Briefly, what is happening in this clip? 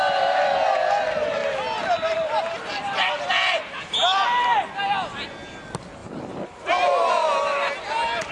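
Players and spectators shouting across a floodlit football pitch.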